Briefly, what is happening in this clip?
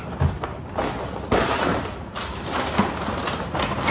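Grocery bag rustling and packaged groceries being handled and set down on a kitchen counter, with several knocks.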